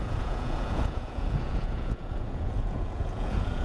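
Riding noise on a Kawasaki Versys X300 motorcycle over a rough, broken road, heard from the rider's position. It is a steady, loud low rumble of wind on the microphone, engine and tyres.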